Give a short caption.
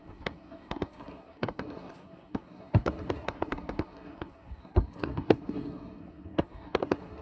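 Fireworks display: a fast, irregular barrage of sharp bangs and crackling from bursting aerial shells, with a few louder, deeper booms among them.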